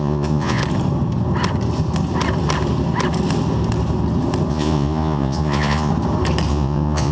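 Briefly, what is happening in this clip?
Airsoft guns firing around an indoor arena, heard as irregular sharp clicks and snaps, some in quick clusters, with BBs knocking on the walls. A steady low hum runs underneath.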